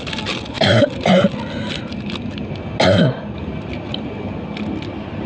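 A man coughing to clear his throat: two quick coughs about half a second in, then one more a couple of seconds later.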